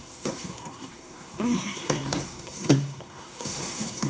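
Apple slices sliding off plastic cutting boards and dropping into a bowl of batter, with a few sharp knocks of the boards against the bowl and table; the loudest knock comes about three seconds in.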